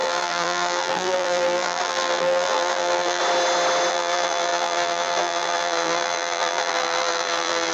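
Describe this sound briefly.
A few knocks.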